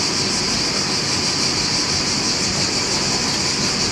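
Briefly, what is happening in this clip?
A chorus of cicadas chirring in a steady high band. It gets louder.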